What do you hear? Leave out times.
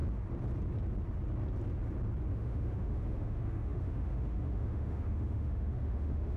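Road and wind noise of a car driving at highway speed, heard from inside the cabin: a loud, steady low rumble.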